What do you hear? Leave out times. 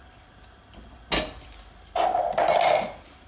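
A metal spoon and a silicone spatula clinking and scraping against each other and a non-stick wok as ghee is put in.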